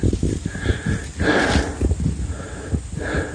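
A man breathing in several short, faint puffs close to the microphone, with light rustling underneath.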